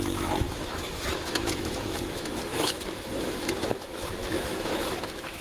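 Dog running on a Dogtrotter USA dog treadmill: the running deck and rollers turn steadily under its paws, with many quick clicks, until the sound drops away near the end.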